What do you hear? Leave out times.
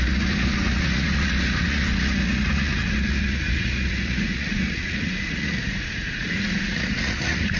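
An ATV engine running under way on a trail.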